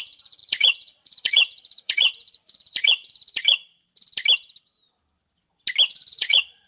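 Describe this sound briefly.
Ashy tailorbird (prenjak kepala merah) singing: loud, sharp, high chirps in quick groups of two to four.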